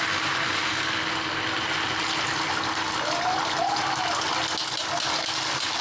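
Beaten egg sizzling in a hot oiled frying pan as it is poured in. Light clicks of a wire whisk against the cup come in near the end.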